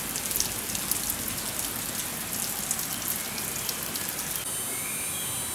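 Steady rain with scattered drop ticks. About four and a half seconds in it gives way abruptly to a steadier background hiss with a faint high whine.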